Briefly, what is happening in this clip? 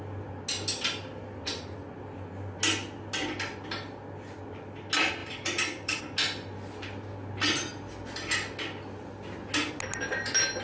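Irregular metallic clinks and knocks of a hand tool working on steel fire-water pipework and its bolted clamp.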